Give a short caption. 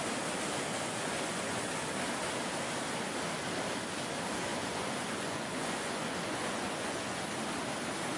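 Bridal Veil Falls at Niagara: a heavy waterfall pouring and crashing onto boulders, a loud, steady rush of water.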